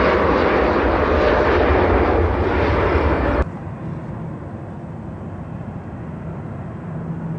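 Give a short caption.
Jet airliner engines running, heard as a steady loud noise in three abruptly cut stretches.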